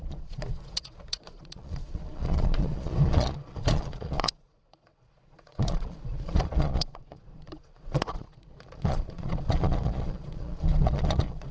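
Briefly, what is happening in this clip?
Kayak hull being dragged over dirt and grass by its bow handle.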